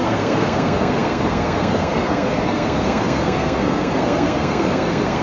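Small waves washing in over shallow water at the shore: a steady, even hiss of surf with no single breaker standing out.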